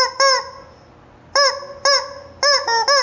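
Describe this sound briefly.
Rubber chicken squeeze toy squawking.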